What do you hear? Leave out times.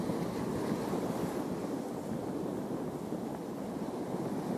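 Sea surf washing against a rocky shore, with wind rumbling on the microphone.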